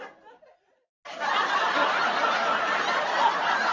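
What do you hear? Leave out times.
Canned crowd laughter, a dense laugh track of many people laughing.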